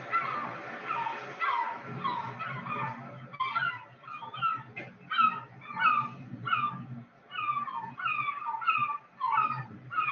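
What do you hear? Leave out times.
Herring gull calling.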